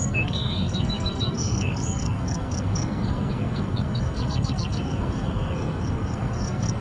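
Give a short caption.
Outdoor field ambience: an insect chirping continuously in a fast, even pulse, with bird calls several times, over a steady low hum.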